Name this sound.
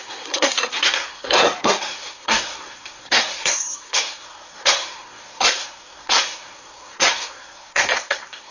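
plastic bag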